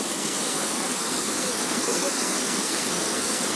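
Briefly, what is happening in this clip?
A large waterfall in full flow: a steady, dense rush of falling and crashing water heard close up.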